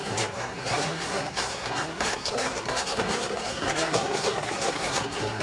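Mushrooms and minced garlic sizzling in brandy in a stainless steel saucepan on the stove: a steady hiss with small crackles.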